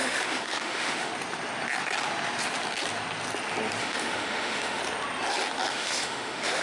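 A leather sling bag being handled: short scattered rustles, scrapes and zipper sounds as it is turned over and its zippers are worked.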